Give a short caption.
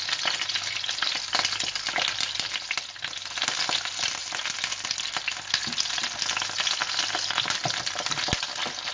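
Mince-stuffed bell peppers frying in hot oil in a pot.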